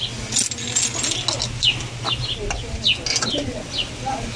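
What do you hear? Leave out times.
Small birds chirping over and over in short, quick, falling chirps.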